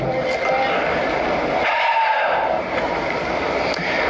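Steady hiss of a TV news broadcast played through a screen's speaker and re-recorded, with no clear words. A faint short tone comes in about two seconds in.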